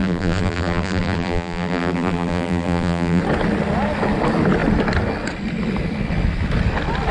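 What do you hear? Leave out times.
Mountain bike riding fast down a dry, dusty dirt trail: a steady rush of wind on a handlebar-mounted microphone mixed with tyre noise on dirt, and frequent clicks and rattles as the bike goes over bumps.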